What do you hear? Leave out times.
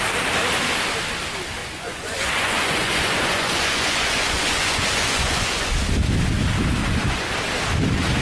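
Surf breaking and washing up a sandy beach, swelling and fading, with some wind on the microphone.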